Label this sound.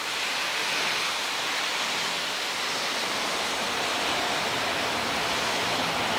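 jet engine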